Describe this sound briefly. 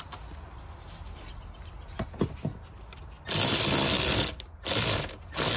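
Cordless ratchet running in three bursts, a longer one, a short one.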